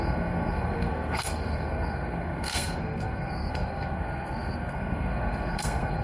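Three sharp mechanical clicks from an FGC-9 carbine's trigger and hammer as the trigger is pulled, the second about a second after the first and the third some three seconds later, with faint insects chirping behind.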